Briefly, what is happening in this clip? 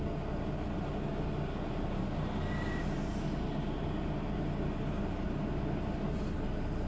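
Cabin sound of a Mercedes-Benz Citaro G articulated bus with Voith automatic gearbox under way.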